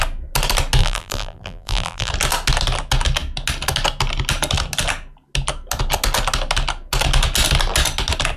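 Typing on a computer keyboard: a fast run of keystrokes, with a brief pause about halfway through.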